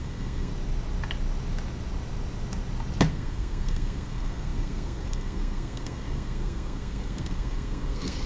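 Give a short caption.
Scattered single clicks at a computer.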